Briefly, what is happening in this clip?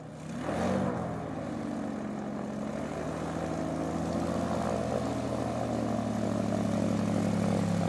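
Airboat's GSO-480 supercharged six-cylinder aircraft engine and propeller running, the pitch rising and falling as it revs up and down.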